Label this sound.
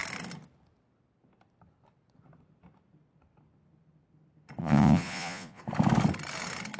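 chainsaw starter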